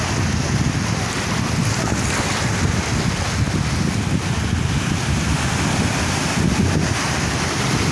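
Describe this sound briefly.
Wind buffeting the microphone: a steady rushing noise, heaviest in the low end, with no let-up.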